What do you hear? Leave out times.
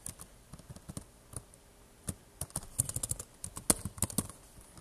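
Computer keyboard typing in short irregular runs of keystrokes with brief pauses between them.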